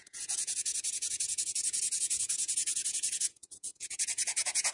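Hand nail file rubbing in quick back-and-forth strokes across an acrygel nail extension, a fast, even rasping run. It is shaping and refining the nail. The strokes pause briefly about three and a half seconds in, then resume.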